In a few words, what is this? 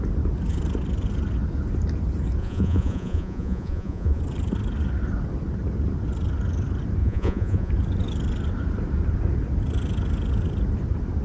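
cat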